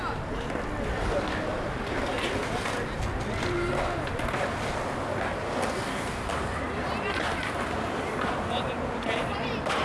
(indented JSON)
{
  "title": "Stadspark, Antwerpen, België - Soundwalk in Stadspark Antwerpen",
  "date": "2013-04-01 16:30:00",
  "description": "Soundwalk through Stadspark in Antwerp. I started my walk close to a skatepark and stayed there for a few minutes. Then I walked through the playground to the lake where they were feeding ducks and other birds. At the end I walked to the street. Only a 300m walk with different sound worlds. Also remarkable is a lot of languages: From \"Plat Antwaarps\" to Yiddish. It was recorded with an XY H4 stereo microphone. I used my scarf as wind protection",
  "latitude": "51.21",
  "longitude": "4.42",
  "altitude": "14",
  "timezone": "Europe/Brussels"
}